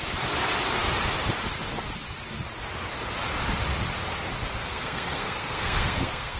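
Heavy rain pouring down steadily on a sheet-metal shed roof and a flooded yard, with wind buffeting the microphone in a few short low thumps.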